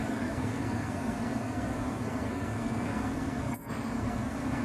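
Steady low machine hum in a workshop, with a single sharp click a little under four seconds in.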